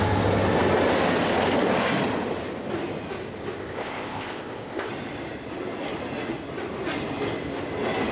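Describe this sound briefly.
A train's railroad cars rolling past, with steady rumbling and a rapid run of clicks from wheels over rail joints.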